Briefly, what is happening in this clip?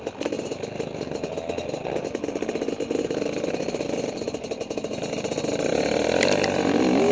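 Honda CR500's two-stroke single-cylinder engine revving hard at speed.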